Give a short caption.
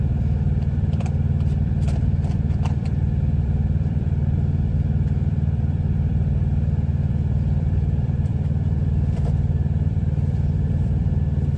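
A truck's engine idling with a steady low drone, with a few light clinks of tongs and dishes.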